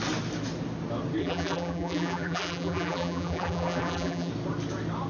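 A cardboard trading-card blaster box being opened and handled: scattered scrapes, rustles and clicks, the most distinct about two and a half seconds in, over a steady low hum.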